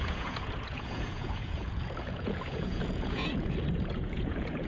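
Wind rumbling on the microphone over water lapping against a kayak hull, with a light knock about three and a half seconds in.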